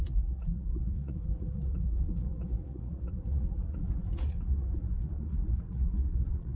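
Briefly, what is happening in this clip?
Road and tyre noise inside the cabin of a moving Fisker Ocean electric SUV: a steady low rumble with no engine note, and a few faint ticks.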